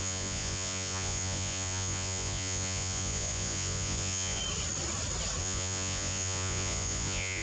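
Forest ambience: a steady high-pitched insect chorus over a low rumble. A short whistle comes about halfway through, and a call slides down in pitch near the end.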